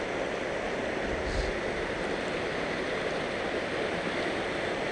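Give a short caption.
Mountain creek rushing steadily.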